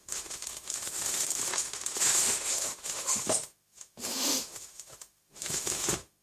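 Plastic bag crinkling as it is pulled out of a cardboard box and handled, in several bursts with short pauses between.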